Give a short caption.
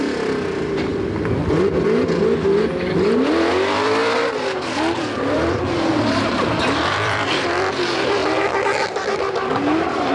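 Two drift cars, a Corvette and a red coupe, in a tandem drift run: engines revving up and down as the drivers work the throttle, with tyres screeching.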